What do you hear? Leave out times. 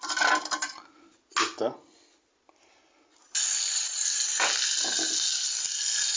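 A few clinks and clatters of tin-can stove parts being handled.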